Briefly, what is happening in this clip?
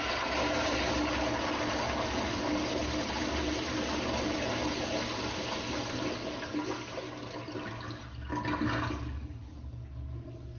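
Commercial flushometer toilet with an American Standard bowl flushing.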